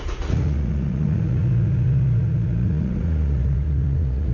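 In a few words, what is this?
motorcycle engine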